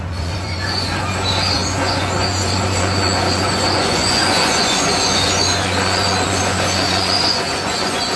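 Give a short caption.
Crawler bulldozer working over rock fill: its diesel engine runs steadily under a continuous clatter and squeal of steel tracks.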